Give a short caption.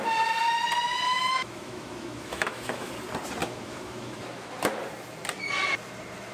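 Cake factory machinery running with a steady hum, scattered clanks and knocks.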